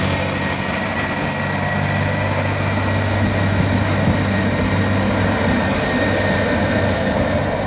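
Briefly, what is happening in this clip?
Irish Rail 22000 class diesel multiple unit pulling out of the station.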